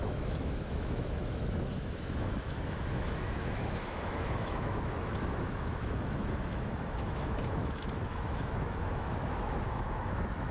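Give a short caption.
Road traffic going by, heard from a moving bicycle, with wind rumbling steadily on the microphone.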